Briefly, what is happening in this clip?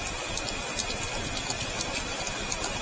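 Small, light clicks and ticks of a precision screwdriver working the tiny screws of an Ontario RAT-1 folding knife's handle scale, scattered irregularly over a steady background hiss.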